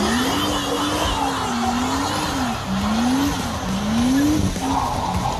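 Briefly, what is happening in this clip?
Pickup truck doing a burnout.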